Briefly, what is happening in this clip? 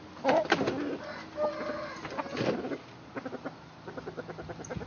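Young gamecock rooster clucking.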